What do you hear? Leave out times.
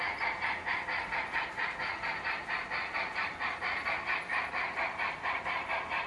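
Model train running on a layout, a steady clatter with a fast, even rhythm.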